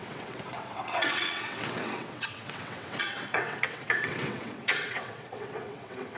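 Steel rule and scriber handled against a brass bar on a steel bench top: a burst of metal clinking and scraping about a second in, then a few single sharp clinks with a short ring.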